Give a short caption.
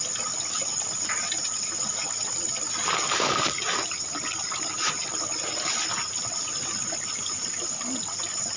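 Steady, high-pitched chorus of insects trilling in the grass, with a few brief knocks and rustles.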